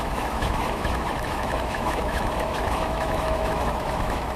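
Steady river-bank ambience: a low wash of moving water and wind on the microphone, with a faint thin hum for about a second and a half in the middle.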